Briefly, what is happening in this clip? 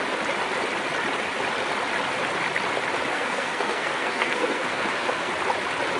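Rocky forest stream flowing over small cascades between boulders: a steady, even rush and splash of water.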